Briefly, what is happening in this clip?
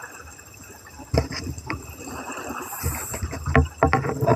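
Scuba regulator breathing recorded underwater: a hissing inhale.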